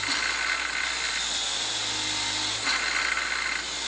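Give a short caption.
Bench grinder motor running with a brass wire wheel, scratching unevenly as small brass-plated metal plates are pressed against it to strip the flaking plating.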